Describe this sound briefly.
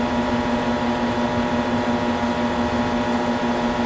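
Steady machine hum with several constant tones over an even hiss, unchanging throughout.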